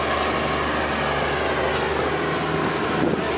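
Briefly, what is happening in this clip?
Diesel excavator engine running steadily under working load, with a couple of sharp knocks as it digs and shifts rubble.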